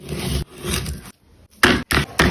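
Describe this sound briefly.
A run of short, separate food-preparation sounds: ingredients going into a steel bowl, a lemon being squeezed, and a thick marinade being worked over chicken pieces.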